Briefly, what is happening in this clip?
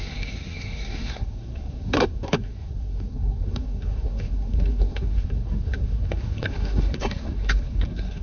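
Interior road noise of a four-wheel-drive vehicle driving off-road over rough desert ground: a steady low rumble with rattling and several sharp knocks as it goes over bumps.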